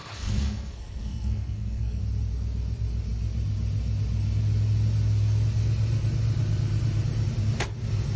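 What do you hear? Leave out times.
1974 Ford Bronco engine cold-started after sitting a week.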